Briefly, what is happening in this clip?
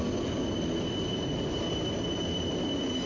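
Norfolk Southern mixed manifest freight train's boxcars rolling past: a steady rumble of steel wheels on rail, with thin, high wheel squeals that come and go.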